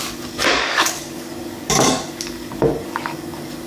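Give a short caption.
Crisp snapping and tearing as the leaves of a fresh cauliflower are broken off the head by hand: irregular sharp cracks, some in quick clusters. A faint steady hum sits underneath.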